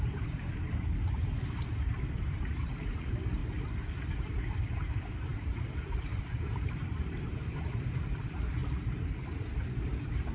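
Shallow river water running steadily over stones, a continuous low rush. A faint, short, high chirp repeats about every two-thirds of a second throughout.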